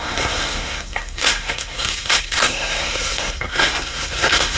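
Yellow padded paper mailer envelope crinkling as it is handled and pulled open by hand, in a series of short crackles.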